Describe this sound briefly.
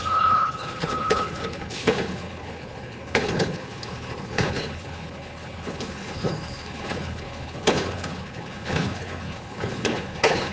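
Front-loader garbage truck running, its engine and hydraulics giving a steady wavering whine.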